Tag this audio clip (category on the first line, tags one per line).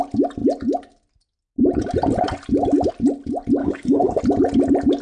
Sound effects > Objects / House appliances
toilet
gurgle
water
bubbles